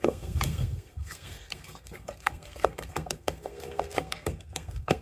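Wooden spoon stirring a thick cake-like batter in a glass bowl, with irregular clicks and knocks of the spoon against the glass as the flour is worked in.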